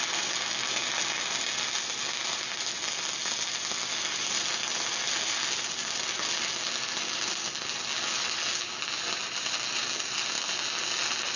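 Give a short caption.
Stick-welding arc of a 6010 electrode burning steadily as a downhill hot pass is run on steel pipe.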